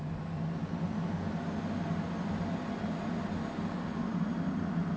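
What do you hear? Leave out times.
Wind tunnel fan run up to full power.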